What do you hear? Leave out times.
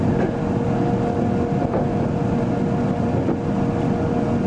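Electric train running at a steady speed, heard from the driving cab: a continuous rumble of wheels on rail with a constant hum of the traction equipment.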